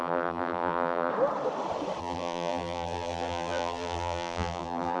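Steady rush of stream water at the waterfall, with faint distant voices of people over it.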